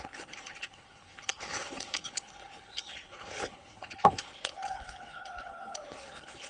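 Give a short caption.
Close-up eating sounds: chopsticks clicking against the bowl and chewing, in many short irregular clicks.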